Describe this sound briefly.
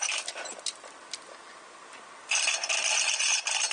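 Manual chain hoists lowering an engine.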